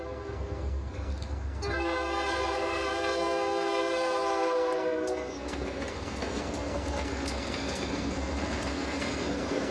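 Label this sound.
train horn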